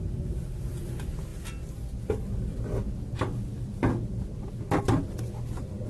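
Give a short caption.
Knocks and clatters of an inverter's front cover being handled and fitted back onto the case.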